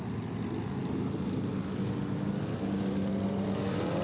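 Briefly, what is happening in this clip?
Cars driving past on a street, their engines running.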